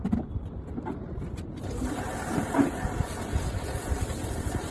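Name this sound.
motor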